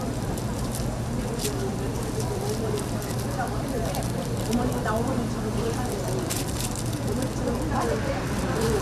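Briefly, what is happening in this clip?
Deep-frying oil crackling.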